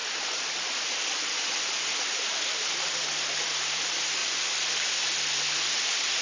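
Dark Hollow Falls, a cascade running at low flow after a drought, giving a steady hiss of falling water that grows slightly louder about a second in.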